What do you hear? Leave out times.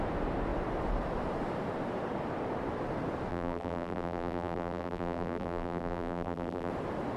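Ocean surf breaking and washing up a sandy beach, a steady rushing hiss.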